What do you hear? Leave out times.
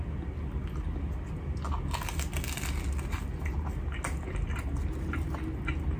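Close-up eating sounds of a man biting and chewing a toasted chopped cheese sandwich.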